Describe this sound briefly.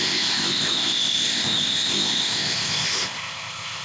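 Angle grinder with a grinding disc grinding the edges of a cut in a car's plastic rear bumper. It runs in two long passes.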